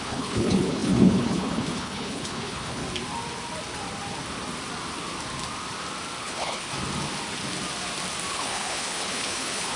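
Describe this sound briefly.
Thunderstorm: steady rain falling, with thunder.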